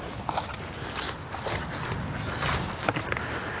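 Footsteps and rustling on grass, with scattered small, irregular knocks and no steady tone.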